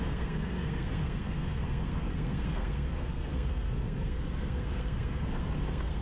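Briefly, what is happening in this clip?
Steady road, tyre and wind noise inside the cabin of a Tesla Model 3 Mid Range RWD electric car driven hard at track speed, with no engine sound.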